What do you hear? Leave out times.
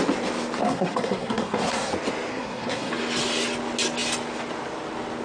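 Light taps, clicks and short scrapes of a sword blade on a cardboard box as it is drawn across the top to slit the packing tape.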